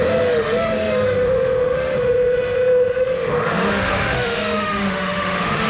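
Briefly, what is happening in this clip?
Five-inch FPV quadcopter's brushless motors and propellers whining with the throttle.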